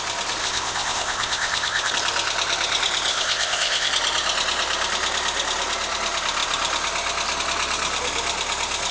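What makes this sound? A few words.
engine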